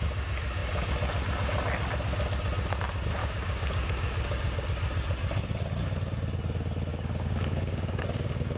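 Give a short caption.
A few clicks and a thump.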